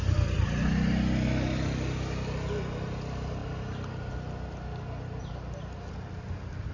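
An engine running steadily close by, loudest about a second in and then slowly fading away.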